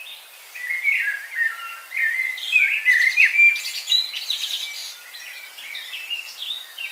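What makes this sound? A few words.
bird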